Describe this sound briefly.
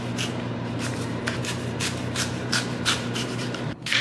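Kitchen knife cutting through a raw apple onto a plastic cutting board.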